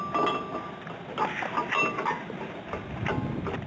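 Irregular metal clinks and knocks, some briefly ringing, as steel brake parts (caliper bracket and bolts) are handled and aligned onto the front hub and rotor.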